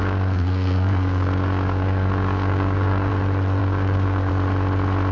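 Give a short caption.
Vintage racing motorcycle engine running hard at high revs through long corners, heard from on board.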